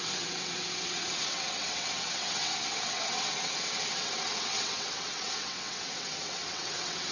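Electric motors of vertical booster pumps running, a loud, steady whirring hiss with a constant low hum underneath.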